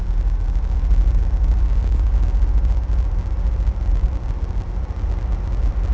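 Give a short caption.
Steady low rumble of a car driving at highway speed, heard from inside the cabin: engine and tyre road noise without a break.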